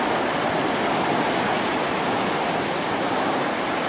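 Ocean surf: waves breaking and washing in, a steady, loud rush of water.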